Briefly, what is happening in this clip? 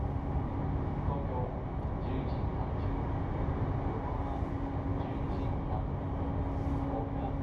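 Running noise heard inside an E233-series electric commuter train travelling at speed: a steady rumble of wheels on rail with a steady electric hum underneath.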